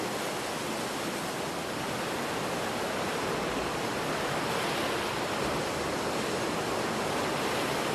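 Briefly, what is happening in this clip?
Heavy storm surf crashing and washing continuously, with wind.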